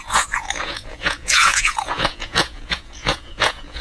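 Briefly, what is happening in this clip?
Ice being bitten and chewed.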